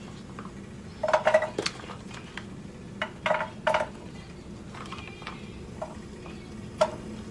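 A few light clicks and knocks of a plastic food container being handled and tapped as diced green peppers are shaken out of it into a skillet.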